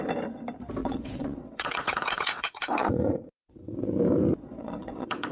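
Small balls rolling along wooden tracks and clattering through a marble-run contraption: a low rolling rumble broken by quick runs of clicks and clinks, the busiest about one and a half to two seconds in and again near the end.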